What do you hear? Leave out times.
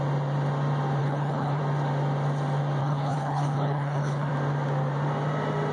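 Tractor engine running steadily under load while pulling a planter, heard from inside the cab.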